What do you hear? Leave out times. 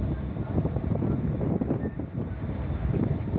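Wind buffeting the microphone: a loud, steady, gusting rumble with no breaks.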